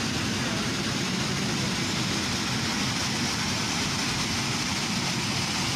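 Steady rushing hiss of water flowing at a stone dam, even and unbroken throughout.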